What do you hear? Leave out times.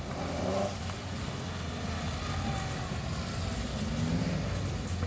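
Car engines revving as cars pull away one after another.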